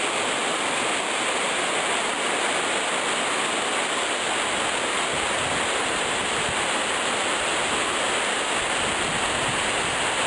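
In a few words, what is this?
stream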